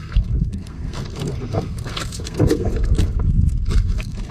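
Water lapping against the hull of a small outrigger fishing boat, with scattered light clicks of pliers working a jig's hook and one brief thump a little past halfway.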